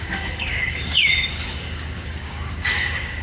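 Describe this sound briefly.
A bird calling repeatedly.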